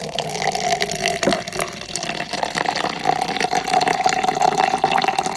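Hot water poured in a steady stream from a kettle into a plastic measuring jug. A resonant note in the pour rises slowly in pitch.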